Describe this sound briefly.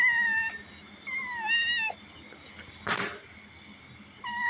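Kitten mewing: three short, high cries that fall in pitch.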